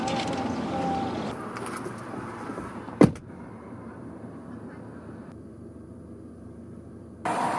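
Road noise inside a moving car's cabin, then a single sharp thump a little past the middle, a car door shutting, followed by a quieter steady hum from the stopped car.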